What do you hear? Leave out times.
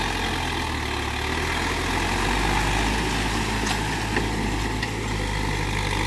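Swaraj 843 XM tractor's diesel engine running steadily as it works through a flooded paddy field, its engine note shifting a few times.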